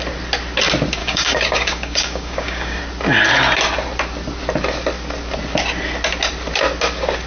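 Irregular small clicks and taps of plastic and metal as a part is pressed and worked at the bobbin area of a Janome HD3000 sewing machine, failing to snap back into place. A short murmured vocal sound about three and a half seconds in.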